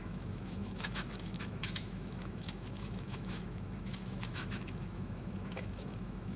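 Kitchen knife slicing through smoked turkey leg meat, the blade clicking sharply against the cutting board a handful of times, loudest as a quick pair a little over one and a half seconds in, over a low steady hum.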